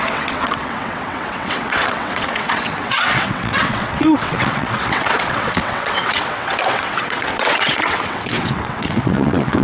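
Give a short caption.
BMX bike rolling on concrete skatepark ramps, with sharp clacks and knocks of tricks and landings scattered throughout.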